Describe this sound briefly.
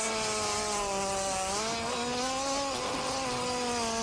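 A hippopotamus farting.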